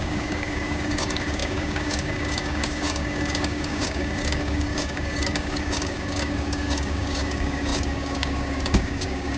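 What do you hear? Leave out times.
Steady low rumble of road and wind noise inside the cabin of a Better.bike PEBL pedal-electric vehicle driving on a wet road, with a faint whine that slowly shifts in pitch.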